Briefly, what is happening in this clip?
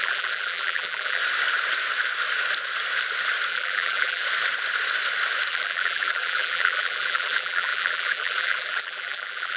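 Water trickling steadily down a rock ledge close by, a constant even splashing with no breaks.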